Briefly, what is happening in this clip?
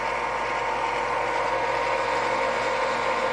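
Benchtop belt sander running steadily, with a scratchy grinding that swells and fades again and again as a wooden spatula blank is pressed against the belt to shape it.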